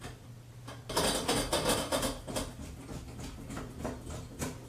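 Clattering and scraping of a hand screwdriver and metal shower-rod mounting hardware, in a dense burst of clicks about a second in, then scattered clicks.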